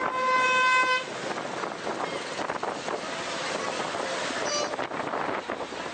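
A vehicle horn honks for about a second near the start, then gives a second, shorter toot near the end, over the steady noise of passing street traffic.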